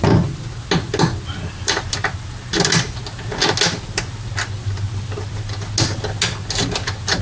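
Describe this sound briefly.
A black cover panel in a car's front trunk being handled and fitted back in place. It gives irregular clicks, taps and knocks with some rustling.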